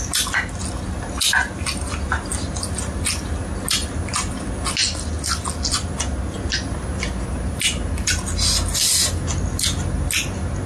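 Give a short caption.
Close-up eating sounds: chewing and wet mouth sounds of dry instant noodles, with scattered sharp clicks of wooden chopsticks and a wooden spoon against the plate, over a low steady hum.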